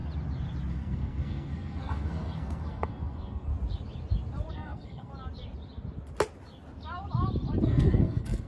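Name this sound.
wiffle bat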